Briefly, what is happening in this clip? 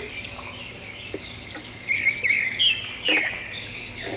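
Songbirds singing throughout in quick, rising chirps repeated over and over.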